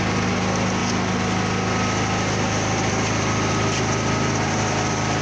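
A small motor running steadily: a low, even hum with a thin high whine over it.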